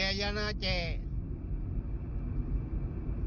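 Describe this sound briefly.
Steady low rumble of road and engine noise inside a moving car's cabin.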